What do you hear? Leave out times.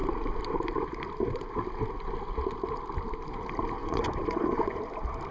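Underwater sound over a shallow coral reef: a steady wash of water noise with many small scattered clicks.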